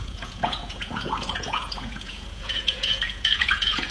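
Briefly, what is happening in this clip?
A puppy pawing at the water in its ceramic water bowl, splashing at a toy in it: irregular light splashes and drips in clusters, with small clicks against the bowl.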